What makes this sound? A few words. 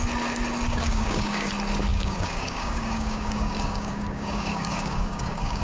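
wind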